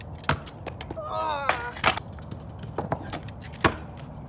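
Kick scooter clattering on a concrete sidewalk by a small wooden kicker ramp: a run of sharp clacks from the deck and wheels hitting down as the rider hops and lands. A short vocal exclamation falls in pitch about a second in.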